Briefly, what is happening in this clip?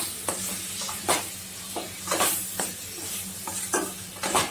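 A perforated steel spatula stirs and scrapes a thick masala paste around a stainless steel kadai, in many quick irregular metal-on-metal scrapes and clinks. Under them runs a light sizzle as the freshly added pav bhaji masala fries into the onion-tomato base, with a steady low hum beneath.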